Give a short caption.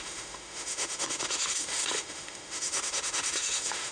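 Knife sawing through the crusts of a stack of white sandwich bread on a wooden cutting board: runs of quick scratchy strokes.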